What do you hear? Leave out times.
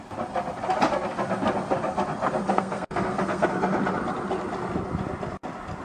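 Small 2 ft gauge steam locomotive running light while shunting: its wheels click over the rail joints and points.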